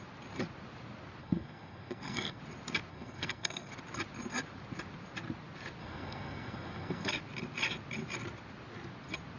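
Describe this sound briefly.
Small metal objects clinking and jangling in bursts, with a ringing edge.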